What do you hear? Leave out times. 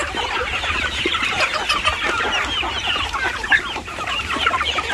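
A large flock of chickens clucking all at once, many short overlapping calls, as the birds crowd in to be fed.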